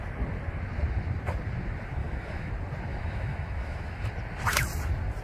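A 60-inch Dyneema shepherd's sling being cast with a molded golf ball: one sharp crack as it releases, about four and a half seconds in. Steady wind rumble on the microphone runs underneath.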